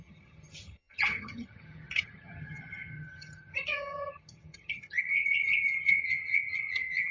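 Indian ringneck parrot calling: a quick sweeping note, a held whistle, a short squawk, then a long, loud, wavering high call from about five seconds in to the end.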